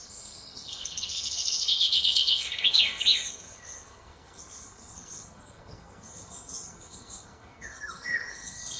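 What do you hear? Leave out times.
Birds calling outdoors.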